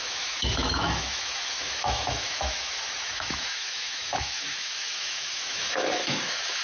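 Potatoes sizzling in a frying pan, a steady hiss, with a few knocks and scrapes of kitchenware against the pan; the loudest comes about half a second in.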